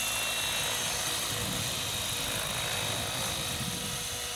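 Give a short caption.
Blade 700X electric RC helicopter's motor and main rotor spooling up.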